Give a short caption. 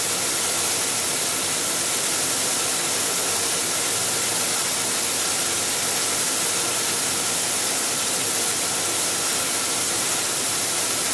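Die-face pelletizer on a plastic recycling extruder line running: a steady, unchanging machine whir and hiss with a faint high whine above it.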